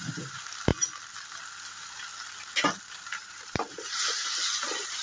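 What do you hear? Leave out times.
Chopped onions and ground mustard masala paste sizzling in hot oil in a kadai while a wooden spatula stirs them, with a few sharp knocks.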